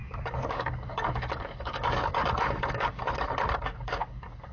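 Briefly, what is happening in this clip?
Pomsky puppies scuffling and pawing at a wooden garden fence.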